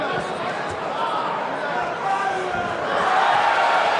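Arena crowd noise, many voices shouting and talking at once, growing louder about three seconds in.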